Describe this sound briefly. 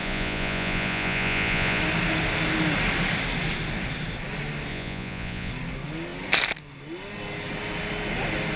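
Racing jet ski running at speed, its engine pitch shifting up and down over a steady hiss of wind and spray.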